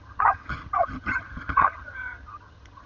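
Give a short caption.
Four-month-old bay dog puppies yipping and barking at a hog, which is how a bay dog works the hog to hold it at bay.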